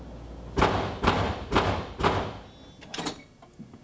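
Banging on a hotel room door: four loud knocks about half a second apart, then a quicker, softer double knock.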